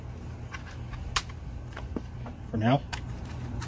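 A few sharp clicks and light knocks of a hard plastic cover handled by hand, over a steady low hum.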